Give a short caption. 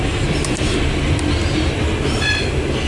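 Loaded coal train's hopper cars rolling past, a steady rumble of wheels on the rails, heard from inside a car.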